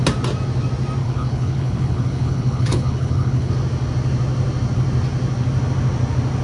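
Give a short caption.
Steady low mechanical hum of kitchen equipment, with scattered light clinks and clicks of metal tongs and utensils against steel pans and bins.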